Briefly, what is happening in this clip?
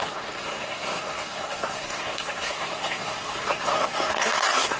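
A cat tearing and chewing paper.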